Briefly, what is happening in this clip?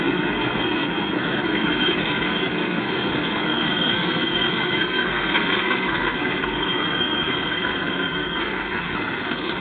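Diesel-electric freight locomotives running steadily as they haul a short train of empty flat wagons slowly past.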